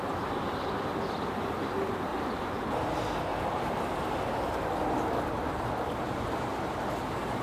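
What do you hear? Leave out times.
A mass of honey bees buzzing around an open hive: a steady, dense hum.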